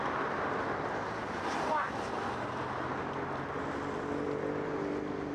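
Road traffic noise at a busy junction, with a car passing close by. A steady, even rush of engine and tyre noise runs throughout, and a steadier engine hum comes in about three and a half seconds in.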